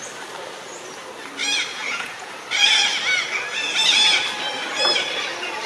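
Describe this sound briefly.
Infant pig-tailed macaque crying: short runs of high-pitched, arching squeals.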